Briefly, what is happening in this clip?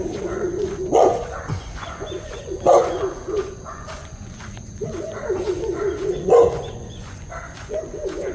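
Dogs barking again and again.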